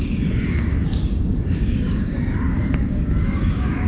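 Insects, likely crickets, chirping outdoors in short, high, buzzy bursts about every second and a half, over a steady low rumble.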